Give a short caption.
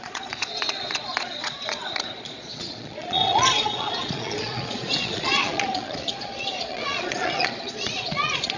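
A basketball being dribbled on a hardwood gym floor, with repeated sharp bounces, and sneakers squeaking in short high chirps as players cut and stop. Voices of players and spectators carry through the hall.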